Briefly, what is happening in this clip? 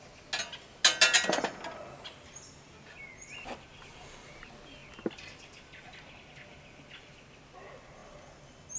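Scattered clicks, knocks and brief rustles.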